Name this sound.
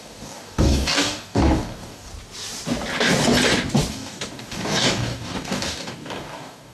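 door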